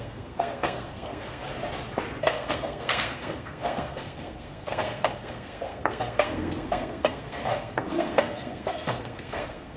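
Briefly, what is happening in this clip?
Wooden chess pieces clacking onto boards and chess clocks being tapped during blitz play, many quick sharp clicks throughout, over a steady murmur of voices in a large hall.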